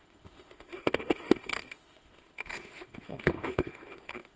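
Footsteps on rough, overgrown ground with the rattle and rustle of the player's kit, in two quick bursts of steps.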